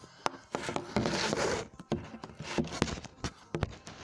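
Handling noise from a handheld camera being moved about: rubbing and rustling against hands and clothing, loudest about a second in, with many sharp knocks and clicks throughout.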